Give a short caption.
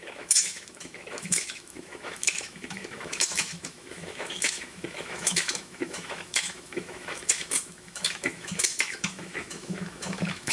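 Close-miked eating sounds: spicy noodles being slurped and chewed.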